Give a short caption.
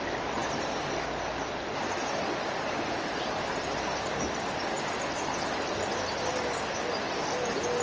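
Shallow river water flowing steadily over rocks.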